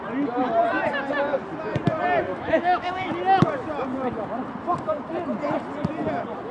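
Overlapping voices of football players and onlookers shouting and talking across the pitch, with a sharp knock of the ball being kicked about three and a half seconds in.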